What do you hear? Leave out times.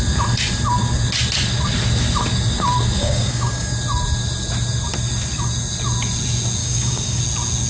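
Crickets and other night insects trilling steadily.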